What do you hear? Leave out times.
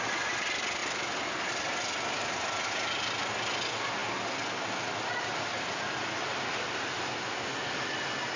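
Container freight train rolling past close by: the loaded flat wagons' wheels rumble and clatter steadily over the rails. A KAI CC206 diesel-electric locomotive heads the train.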